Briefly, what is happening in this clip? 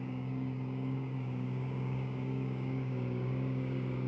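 Old cab-over diesel truck climbing a steep dirt track, its engine labouring at high revs under heavy load.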